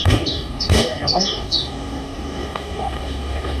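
Boxing gloves punching leather focus mitts: two sharp smacks in the first second, then a pause. A small bird chirps over and over in quick falling notes during the first two seconds.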